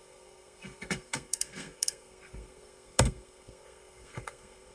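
Computer mouse and keyboard clicks: a quick run of sharp clicks about a second in, one louder thump around three seconds in, and a couple more clicks near the end, over a faint steady hum.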